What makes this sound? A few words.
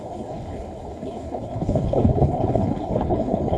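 scuba bubbles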